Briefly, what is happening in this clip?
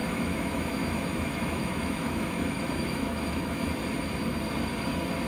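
AMMCO brake lathe running with a worn arbor held in its turning spindle to lap the arbor into the spindle taper: a steady motor whine over a continuous gritty grinding and scraping of metal on metal.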